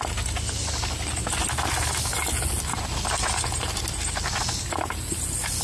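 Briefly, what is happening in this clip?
Domestic ducks dabbling in a metal pan of feed pellets: a dense, irregular patter of bills clicking and scrabbling through the pellets against the pan.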